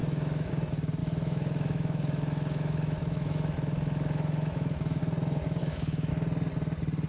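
Hero motorcycle's single-cylinder engine running steadily, driving a home-built pressure-washer pump through a chain, while a high-pressure jet of water hisses from the hose nozzle.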